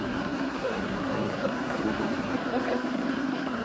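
Steady engine noise of a van, heard from inside its cab, with faint voices in the background.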